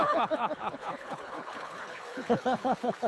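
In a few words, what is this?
audience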